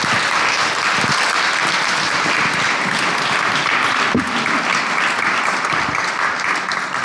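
Audience applauding, many hands clapping steadily, with one dull thump about four seconds in; the applause dies away near the end.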